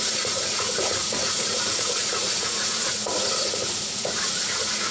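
Oil and garlic-and-lard seasoning frying in a large aluminium pot, sizzling steadily while a wooden spoon stirs and scrapes around the pot.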